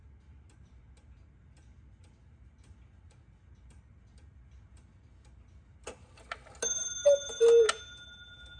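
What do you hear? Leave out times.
Hönes eight-day Black Forest cuckoo clock ticking faintly and steadily.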